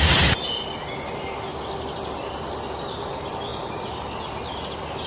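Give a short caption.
Hot oil sizzling and bubbling around frying gulab jamun balls in a kadai.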